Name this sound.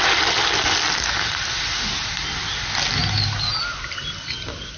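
frying oil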